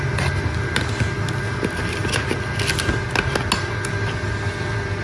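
Scattered light clicks and taps of cardboard and plastic lighter gift boxes being handled, over a steady low hum. The sharpest click comes a little after three and a half seconds in.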